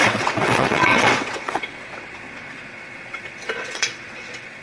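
Glassware and other small hard items clinking and clattering together as a box is rummaged through, busiest in the first two seconds, then a couple of faint clicks.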